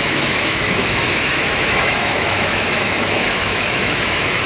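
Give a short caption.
Water-bottling line running: the rotary filling and capping machine and the bottle conveyor make a steady, dense mechanical clatter.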